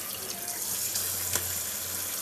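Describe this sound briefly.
Kitchen tap running in a steady stream into a stainless steel sink, splashing over fish in a plastic basket as hands rinse them.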